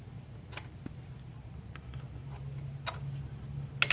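Light, scattered metal clicks as the tip of a magnetic pickup tool taps against a hydraulic lifter in its bore, with a quick double click near the end, over a faint low hum. The lifter is stuck and will not come up, typical of the ridge that builds on the underside of a high-mileage lifter.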